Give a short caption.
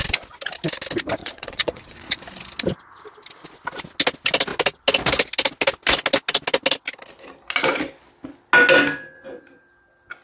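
Metal-on-metal taps and clinks as a ball-pein hammer is worked against a stuck diesel injector in the cast-iron cylinder head of a 1936 Dorman 2RB to free it.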